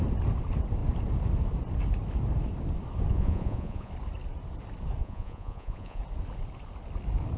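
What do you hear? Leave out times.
Strong, gusty wind buffeting the camera microphone.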